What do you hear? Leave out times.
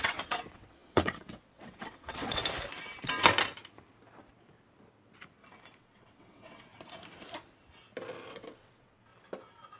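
A rod scraping and clinking against a rusty sheet of metal while prodding a snake: a busy run of knocks and scrapes.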